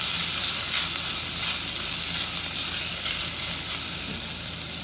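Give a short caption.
Sliced onions and green bell pepper sizzling in hot oil in a stainless steel pot, stirred steadily with a silicone spatula that scrapes and taps against the pan.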